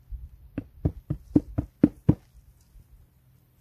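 A quick run of about eight dull knocks, about four a second, lasting a second and a half.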